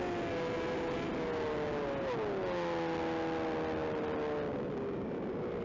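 Electric motor and propeller of an AR600 flying wing whining steadily in flight. The pitch drops about two seconds in as the throttle is eased back for the landing approach, then holds lower and fades as the wing glides down.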